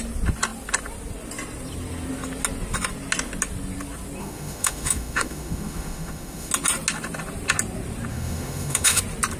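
Light, irregular metal clicks and taps of an Allen key on the fixing bolt of a diesel engine's EGR valve as it is being undone, coming in small clusters, the loudest about six and a half and nine seconds in.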